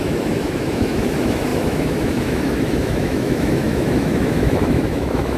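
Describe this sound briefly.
Ocean surf washing onto a sandy beach as a steady, unbroken rush, with wind buffeting the microphone.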